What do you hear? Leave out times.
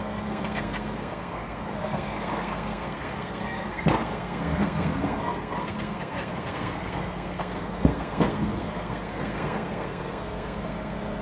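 Tracked hydraulic excavator's diesel engine running steadily while it works in a river, with a handful of sharp metallic clanks and knocks from the machine, over the constant rush of river water around its tracks.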